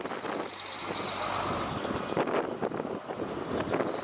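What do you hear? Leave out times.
Wind buffeting the camera microphone over road traffic noise.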